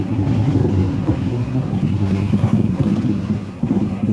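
Yamaha Mio i 125 scooter's single-cylinder engine running with a fast, steady pulsing beat.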